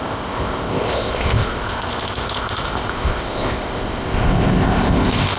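Typing on a keyboard: a quick run of about eight sharp key clicks lasting about a second, one and a half seconds in, and one more click near the end. A low hum comes in about two-thirds of the way through.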